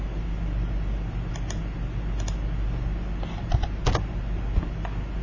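A few scattered computer keyboard key presses and clicks, the loudest a quick pair about two-thirds of the way through, over a steady low hum.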